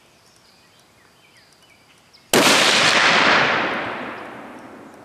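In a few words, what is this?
rifle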